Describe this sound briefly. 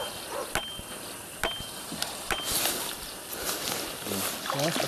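Hammer blows driving a wooden stake into a pond bottom.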